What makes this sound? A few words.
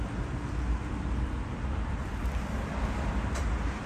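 traffic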